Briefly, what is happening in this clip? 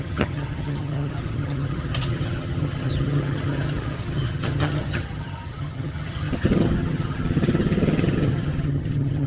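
Road traffic passing along a city street, a steady low rumble of engines and tyres.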